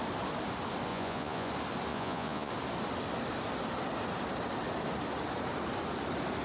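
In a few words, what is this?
river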